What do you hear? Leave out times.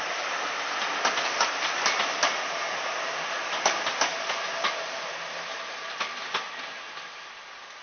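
Passenger coaches of a steam-hauled train rolling past.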